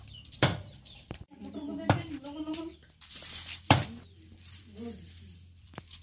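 Knife blade chopping raw chicken on a wooden block: a few sharp chops a second or two apart, the loudest about four seconds in. A chicken clucks in between.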